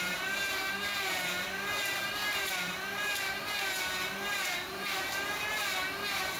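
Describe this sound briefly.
Electric hand planer running steadily as it is pushed back and forth across a solid trembesi (rain tree) wood slab. Its motor whine wavers up and down in pitch as the cutter bites into the wood.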